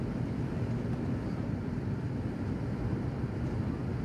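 Steady cabin noise inside a McDonnell Douglas MD-82 climbing out after takeoff: its rear-mounted Pratt & Whitney JT8D-200-series turbofans at climb power together with air rushing past the fuselage, a loud, even rumble heaviest in the low range.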